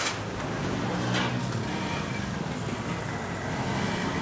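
Roadside traffic: a motor vehicle's engine running steadily close by, with a short hiss right at the start and a fainter one about one and a half seconds in.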